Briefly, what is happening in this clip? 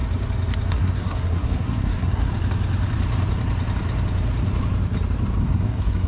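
ATV engine running steadily at low speed over rough forest ground, with scattered cracks and knocks from the machine working over the terrain.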